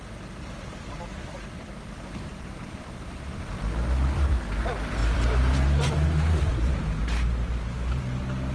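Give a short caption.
Motor vehicle engines running on a street.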